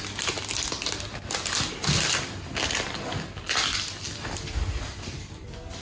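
Rustling and scattered clicks and knocks as a printed cloth pillow cover is handled and spread out on a glass-topped table, with a louder thump about two seconds in.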